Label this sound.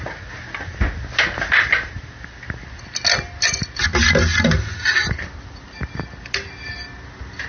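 ceiling fan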